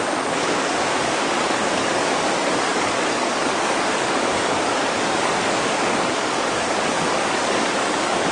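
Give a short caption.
Swift river water rushing over rocky shoals, a steady, even rush of water with no change in level.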